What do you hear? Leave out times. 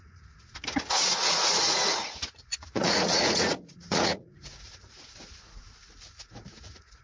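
Hammer-and-dolly planishing of a welded steel car-roof seam: sharp metallic hammer blows in irregular bursts.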